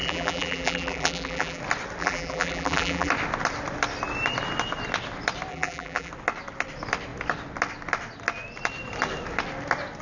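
A few spectators clapping steadily for a home run at a minor-league ballpark, distinct single claps about three a second. A few short high whistles rise and fall between the claps.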